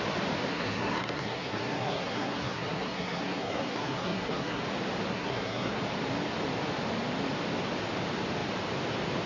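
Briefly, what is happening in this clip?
Steady rushing water.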